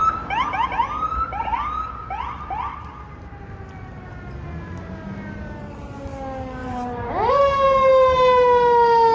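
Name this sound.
emergency siren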